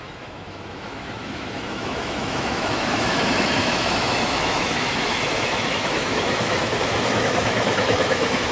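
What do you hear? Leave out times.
JR Freight EF210 electric locomotive passing with a long train of container flat wagons.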